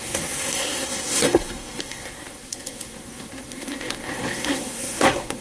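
Craft knife blade drawn along a metal ruler, slicing through the edge of a stack of watercolor paper in light, repeated strokes, with a faint scratching. A couple of sharp clicks come about a second in, and another shortly before the end.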